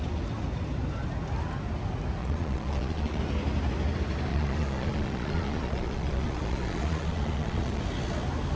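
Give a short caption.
Busy city outdoor ambience: a steady low rumble of road traffic with the voices of people walking past.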